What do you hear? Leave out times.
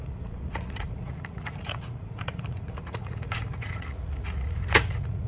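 Scattered light clicks and taps of hard plastic as a toy RC drift car's body, wheels and chassis are handled and turned over in the hands, with a few sharper knocks, over a steady low rumble.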